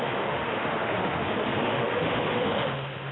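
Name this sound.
surf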